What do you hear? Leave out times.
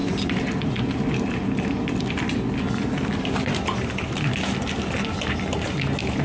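Small dogs eating rice and vegetables from plates: an irregular run of wet clicks and smacks from chewing and licking.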